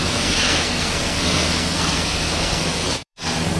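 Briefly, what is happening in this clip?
Steady workshop machine noise.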